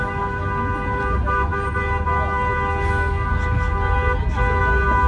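A car's two-tone horn held down without a break, two steady pitches sounding together, over low traffic rumble.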